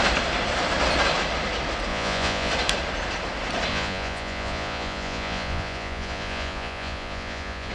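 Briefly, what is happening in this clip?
Freight train of tank cars and boxcars rolling past, its wheels clacking over the rail joints.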